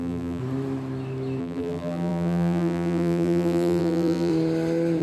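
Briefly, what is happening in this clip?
A combustion engine running steadily nearby.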